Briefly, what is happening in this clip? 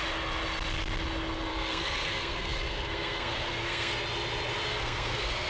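Boeing 767-300 jet engines running at taxi power close by, a steady whine over a low rumble.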